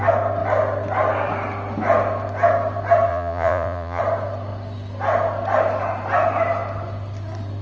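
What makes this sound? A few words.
dog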